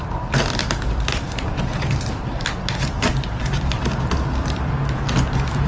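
Packaging being handled while a box of fabric is unpacked: a run of irregular sharp crackles and crinkles.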